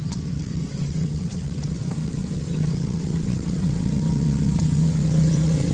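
A motor engine running steadily with a low hum that grows gradually louder, with a few faint high ticks over it.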